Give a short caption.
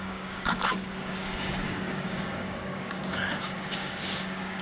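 Steady low background hum.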